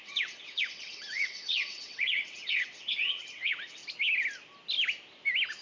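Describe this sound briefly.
Songbirds singing: a dense, continuous stream of quick chirps and whistled notes.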